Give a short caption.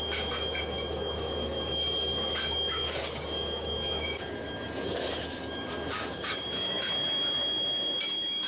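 Blacksmith's coal forge with its fire blown hard: a steady rushing noise, overlaid with scattered metal clinks and knocks as steel pieces are handled at the hearth.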